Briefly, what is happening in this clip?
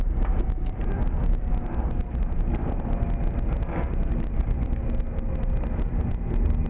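Shinkansen train running slowly into a station, heard from inside the car: a heavy, steady low rumble of the running gear, with faint whining tones that slowly drop in pitch as the train decelerates.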